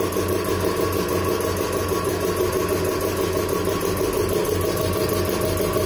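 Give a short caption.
Belt-driven reciprocating air compressor running steadily, a continuous mechanical hum with a fast, even pulsing.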